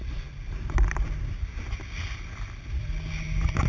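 Kiteboard riding across choppy sea: a steady low rumble of water and wind on the camera, broken by sharp knocks about a second in and again near the end as the board hits the chop.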